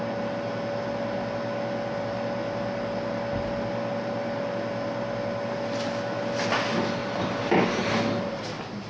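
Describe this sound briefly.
Steady hum of a running desktop computer, one held tone over a faint even hiss, while Windows Vista shuts down.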